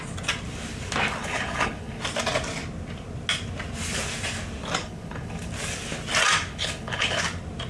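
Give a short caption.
Metal offset spatula scraping and tapping on a metal baking sheet while spreading melted chocolate: irregular short scrapes and clicks.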